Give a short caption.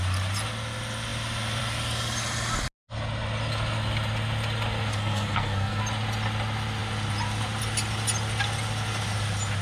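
Diesel engine of a small Shantui crawler bulldozer running steadily.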